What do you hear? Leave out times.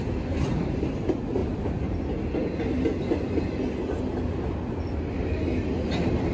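CSX freight train of enclosed autorack cars passing close by: a loud, steady rumble of steel wheels on rail, with a few sharp clicks as wheels cross rail joints.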